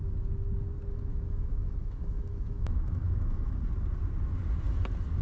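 A van driving on a wet road, heard from inside the cabin: a steady low rumble of engine and tyres, with a faint steady hum that stops about three seconds in and two light clicks.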